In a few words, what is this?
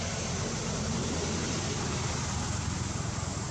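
background noise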